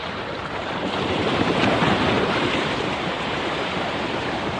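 Small sea waves washing in and draining over a rocky shoreline, a steady wash that swells a little about a second in, with wind buffeting the microphone.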